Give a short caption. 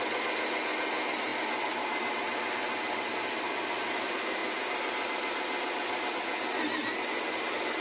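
Cordless drill with a hole saw cutting a hole through the wall of a plastic barrel. The motor runs at a steady whine under load, with the grating of the saw teeth in the plastic.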